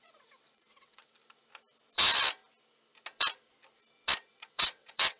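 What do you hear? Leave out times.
Impact wrench hammering on a nut.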